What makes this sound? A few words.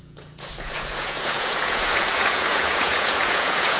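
audience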